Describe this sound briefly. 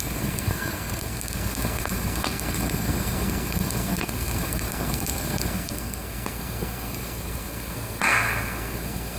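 Wood campfire crackling, with scattered sharp pops.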